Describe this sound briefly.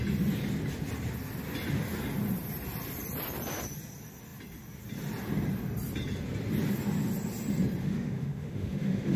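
Container freight train rolling past close by: loaded container flat wagons rumbling, their wheels clattering over the rails.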